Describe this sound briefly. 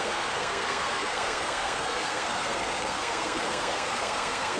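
Steady rush of running, splashing water like a pool's spillover and waterfall features.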